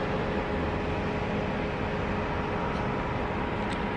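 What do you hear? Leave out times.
Steady mechanical hum with a constant two-note whine over it, unchanging throughout, with a few faint clicks.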